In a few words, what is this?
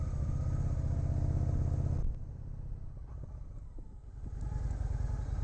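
motorcycle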